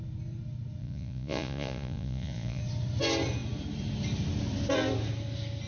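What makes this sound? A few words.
train horn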